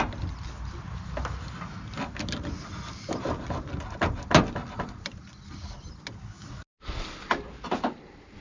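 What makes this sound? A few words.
jumper cables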